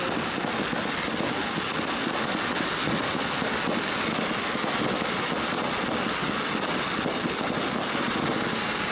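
Fireworks going off in a dense, continuous stream of crackling and popping, with a low thud near the end.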